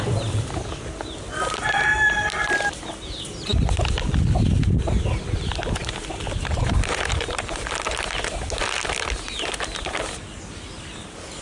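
Crinkling plastic flour bag and flour pouring out onto a steel plate, with a low rush about three and a half seconds in. A rooster crows once, briefly, about one and a half seconds in.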